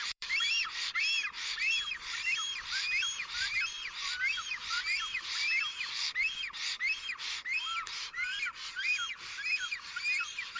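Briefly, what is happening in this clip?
A pair of black storks calling to each other in their nest greeting display.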